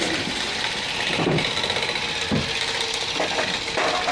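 A sewing machine running faintly, with two dull knocks a little over a second apart, the first the louder.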